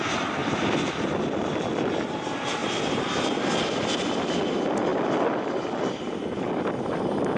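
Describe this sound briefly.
Airbus A320 jet airliner on final approach, its twin turbofan engines running at low approach power: a steady, continuous jet roar with a faint whine running through it.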